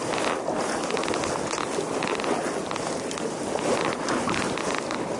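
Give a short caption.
Kayak paddling: water splashing and lapping against the hull.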